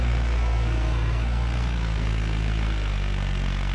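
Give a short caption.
Mahindra Arjun 555 tractor's diesel engine running steadily under load while pulling a trolley heaped with sand.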